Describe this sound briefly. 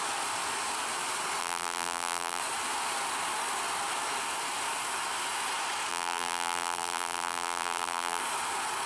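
Twin-engine narrowbody jet airliner at takeoff power: a steady, loud jet noise as it rolls and climbs away.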